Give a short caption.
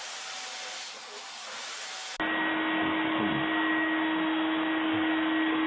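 A steady rushing hiss.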